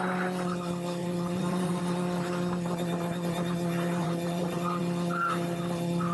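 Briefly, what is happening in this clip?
Steady, even hum of a multirotor drone's spinning propellers, as picked up by the camera it carries.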